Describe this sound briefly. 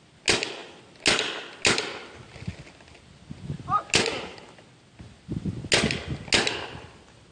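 Paintball gun firing six sharp shots at uneven intervals, three in quick succession.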